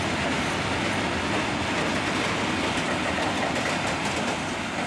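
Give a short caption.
Freight train of flat wagons loaded with coils of rolled steel sheet rolling past on the rails in a steady rumble.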